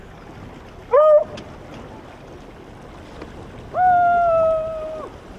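A young man's wordless voice: a short rising yelp about a second in, then a long held 'aaah' call lasting over a second, starting about four seconds in and sagging slightly in pitch as it ends.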